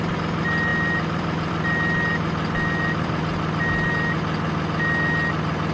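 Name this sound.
reversing alarm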